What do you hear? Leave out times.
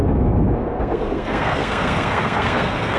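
Wind buffeting a board-mounted camera's microphone over water rushing and splashing around a stand-up paddleboard riding a small wave.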